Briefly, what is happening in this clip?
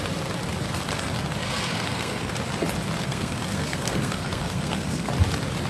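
Indistinct murmur of voices from a gathering over a steady noisy hiss, with a few faint clicks.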